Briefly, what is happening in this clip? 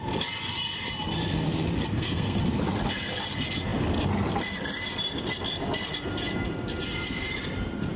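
PESA 2014N Krakowiak low-floor tram approaching and passing close by.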